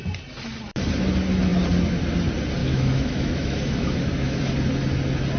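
A city bus running, heard from inside the passenger cabin: a steady low rumble of engine and road noise with a droning hum. It comes in suddenly and much louder about half a second in, after a quieter start.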